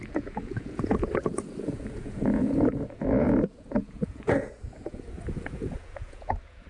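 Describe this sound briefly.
Shallow seawater sloshing and gurgling around a camera dipped at the surface, with irregular splashes and knocks.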